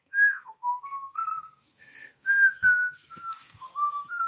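A person whistling a slow, wandering tune, a string of short held notes with small slides between them, about two notes a second.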